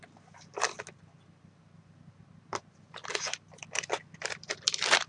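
Small clear plastic bag of gold clips crinkling and rustling as a clip is taken out of it: one short burst about half a second in, then a run of crinkles in the second half.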